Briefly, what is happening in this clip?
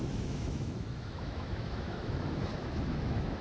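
Surf washing over lava rocks at the shoreline, a steady rushing hiss, with wind buffeting the microphone as a heavy low rumble.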